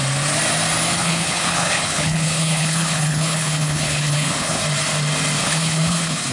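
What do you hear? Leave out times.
Lifted 4x4 mud trucks' engines running at high, held revs as they plow through a mud bog pit.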